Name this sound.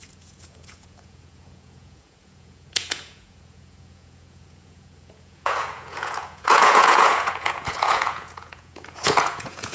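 beads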